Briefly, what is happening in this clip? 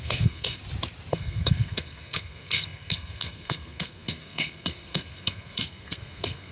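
Wooden pestle pounding chilies in a small bowl.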